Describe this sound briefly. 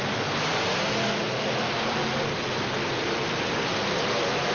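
Many demolition derby trucks' engines running and revving at once inside an enclosed arena, a loud, dense, echoing wash of engine noise whose pitch wavers as the drivers rev.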